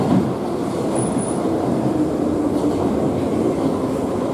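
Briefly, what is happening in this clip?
London Underground 1973 stock Piccadilly line train approaching the platform through the tube tunnel.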